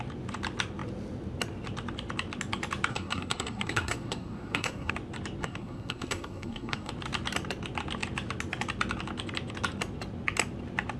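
Typing on a computer keyboard: an irregular run of light key clicks, some in quick flurries.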